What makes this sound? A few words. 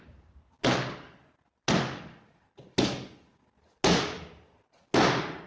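slam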